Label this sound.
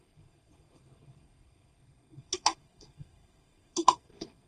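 clicks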